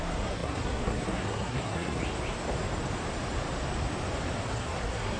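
Steady outdoor rushing noise with a fluctuating low rumble, and a few faint ticks about one and a half seconds in.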